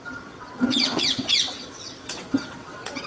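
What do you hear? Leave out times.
Ducklings peeping: several quick runs of short, high, falling peeps, with brief pauses between the runs.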